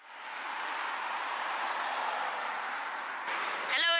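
Steady rush of road traffic, fading in over the first half-second.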